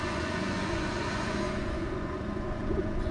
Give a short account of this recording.
Sound captured from the bottom of the dry fountain near cathedral. Some construction noises in the background...